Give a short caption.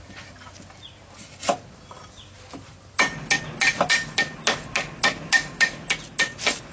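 Steel cleavers chopping on thick wooden chopping blocks cut from tree trunks, slicing a yellow root.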